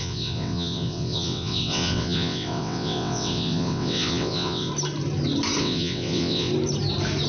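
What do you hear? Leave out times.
Small birds chirping over and over, quick high notes that slide downward, over a steady low hum. A few sharp knocks come through.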